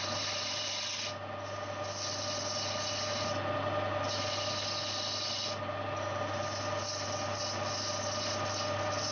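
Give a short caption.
Metal lathe running with a steady hum and whine while a lathe tool cuts a 45-degree seat on a bronze valve.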